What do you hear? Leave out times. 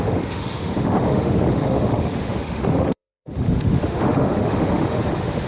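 Melbourne trams on street track. First a tram approaches with a steady high whine.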